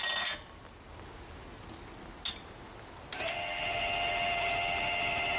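Electric tongue jack on a travel trailer starts about three seconds in and runs with a steady motor whine, raising the trailer tongue off the tow vehicle's hitch ball. A short clatter comes just after the start and a single click comes before the motor starts.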